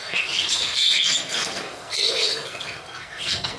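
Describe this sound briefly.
Lovebird chicks in the nest box giving high, thin, rasping begging cheeps in uneven bursts.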